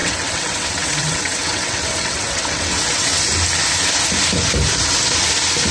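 Potatoes and spice masala sizzling in oil in a pot as fresh fenugreek leaves are tipped in and stirred with a wooden spatula; a few stirring knocks against the pot near the end.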